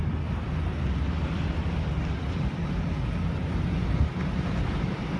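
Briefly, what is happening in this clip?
A car driving at steady speed, heard from inside the cabin: an even low rumble of engine and tyres on the road with a hiss of air over it.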